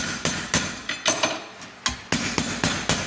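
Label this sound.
hammer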